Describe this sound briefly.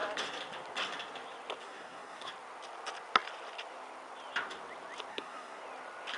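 A basketball striking the rim, backboard and court during repeated missed shots.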